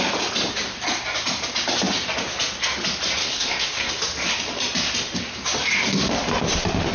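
Small dogs' nails clicking and scrabbling on a hardwood floor as they play over a plush toy: a run of quick, uneven ticks, busiest about five and a half seconds in.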